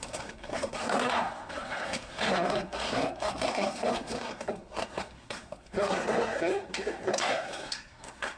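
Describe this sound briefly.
Metal scraping, rubbing and clanking as a motorcycle's rear wheel and swingarm are pulled out of the frame. The noise comes in irregular bouts, with short ringing tones from the metal parts.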